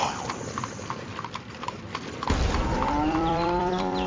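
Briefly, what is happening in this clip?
Two long cow moos, a recorded sound dubbed onto a toy cow.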